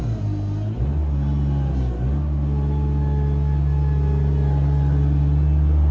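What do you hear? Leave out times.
Compact loader's engine running steadily.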